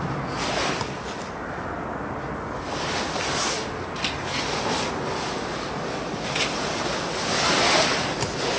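Steady background hiss with several brief, irregular swells of rustling, wind-like noise.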